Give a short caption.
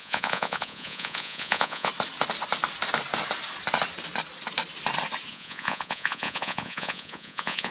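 Water from a hose spattering and pattering onto wooden slats and bare earth, a dense steady crackle of small drops.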